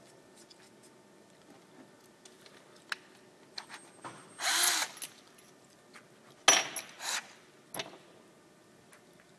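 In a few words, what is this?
drill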